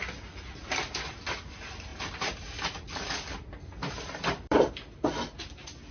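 Irregular light knocks and clatter of wooden baking trays and frames being handled on a wooden workbench, with one sharper knock about four and a half seconds in.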